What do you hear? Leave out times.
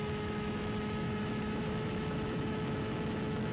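Electric motor and propeller of an AXN Floater Jet RC plane running at a steady pitch, heard from on board the plane, with wind noise underneath.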